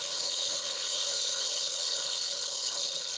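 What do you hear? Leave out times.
A bowl gouge cutting into a spinning zelkova plate on a wood lathe, a steady rasping shear as shavings peel off, over the whine of the lathe.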